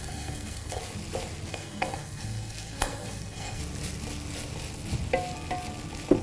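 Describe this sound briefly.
Food sizzling in hot oil in a cooking pot while it is stirred, with a spoon knocking against the pot now and then.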